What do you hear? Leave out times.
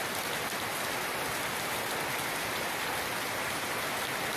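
Steady rain falling on dense garden foliage, an even hiss that holds level throughout, with faint scattered drop ticks.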